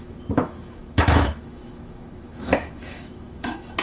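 Kitchen utensils clattering and knocking on the counter and bowl: a handful of short, sharp clinks and knocks, the loudest about a second in and another near the end.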